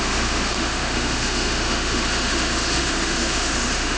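A city bus engine running steadily, heard from inside the bus as an even low hum with no revving. There is one faint click about half a second in.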